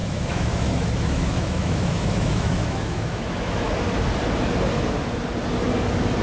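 Steady rushing noise of busy city street ambience with passing traffic, with a faint engine hum near the end.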